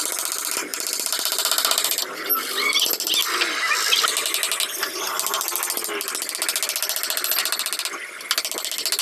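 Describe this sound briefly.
Hand carving chisel scraping and cutting into a wooden panel in quick, repeated strokes with short pauses between them.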